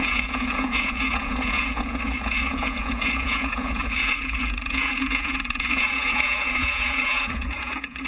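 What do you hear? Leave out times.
Continuous wind buffeting and rumble of a mountain bike riding over a dirt trail, picked up by a bike-mounted action camera in its housing.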